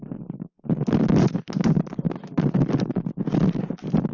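Loud crackling and rubbing of a headset microphone being handled and adjusted, with many sharp clicks, starting about a second in.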